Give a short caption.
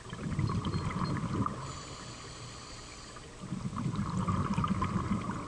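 Scuba diver breathing through a regulator underwater.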